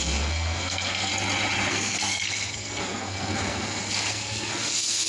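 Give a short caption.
Wheel loader working a heap of loose material: its diesel engine runs under a continuous crunching, rattling rush as the bucket pushes into and scoops the pile.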